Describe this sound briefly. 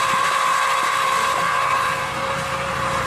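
Turbocharger gas turbine spinning down.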